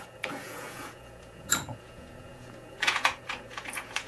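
A drawing crayon scratching over thick paper in short strokes, then a single sharp click and, near the end, a quick run of clicks and rattles as crayon sticks are picked through in their box.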